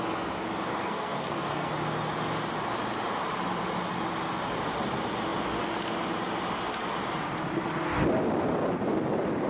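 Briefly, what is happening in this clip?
A car driving through traffic, heard from inside a car: engine tones rise and fall over steady road noise.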